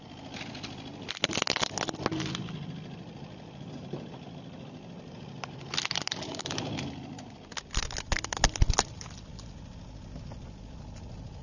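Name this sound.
plastic toy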